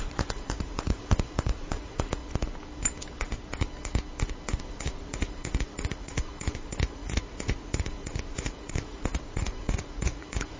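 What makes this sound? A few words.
glass tapping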